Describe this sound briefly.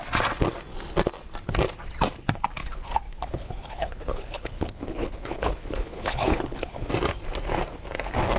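Frozen matcha ice being bitten and crunched in the mouth, with a plastic spoon scraping and scooping the wet, slushy ice in a plastic tub: a dense, steady run of small crackles and crunches.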